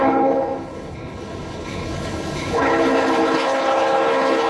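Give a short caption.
Leslie RS-3L three-chime horn on a Norfolk Southern SD60 locomotive sounding two long blasts.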